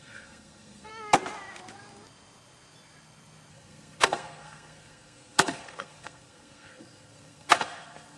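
Chopping axe biting into an upright standing block of wood, four heavy strikes spaced one and a half to three seconds apart, each a sharp crack with a short ring after it.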